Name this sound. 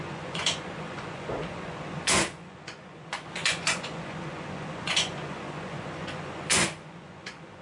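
air rifle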